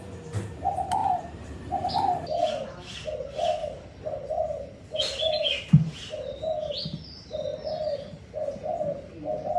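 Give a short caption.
Birds calling.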